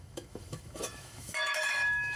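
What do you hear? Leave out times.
Metal camp cookware clinking and scraping.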